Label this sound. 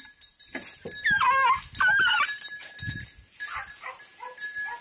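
dog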